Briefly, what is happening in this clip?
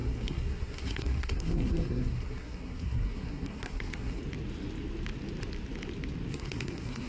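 Hard rain falling, with scattered raindrops tapping sharply close to the microphone over a low steady rumble.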